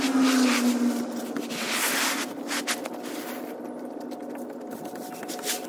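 A rake scraping and rustling over paving stones, pulling cut hedge leaves together in a few uneven strokes, the strongest about half a second and one and a half seconds in. A faint steady hum runs underneath.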